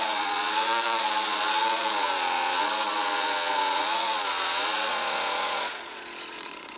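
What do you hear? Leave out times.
Chainsaw cutting into a tree trunk at high revs.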